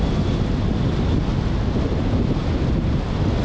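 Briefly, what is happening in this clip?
Steady road noise of a moving car: an even, low rumble of tyres, engine and wind.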